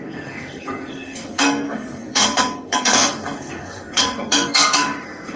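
Stainless-steel bowl and plate clinking and ringing as raw fish pieces are washed and moved between them: about nine sharp metallic knocks in quick clusters.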